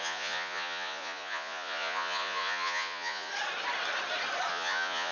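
Audience laughing, a crowd's laughter that keeps going without a break.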